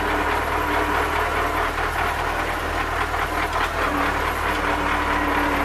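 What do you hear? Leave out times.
Tractor engine running steadily, heard from inside the cab while the tractor drives across a field.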